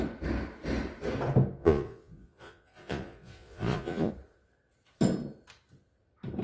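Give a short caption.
Knocking, scraping and rustling of hands, tools and metal hardware working inside a wooden cabinet, in several bouts with short pauses between, while a molly anchor and rear drawer-slide mounting bracket are fitted at the drywall.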